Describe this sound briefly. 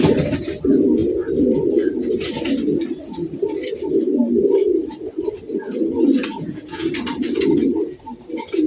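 Domestic pigeons cooing over and over in low, rolling coos, with occasional light clicks.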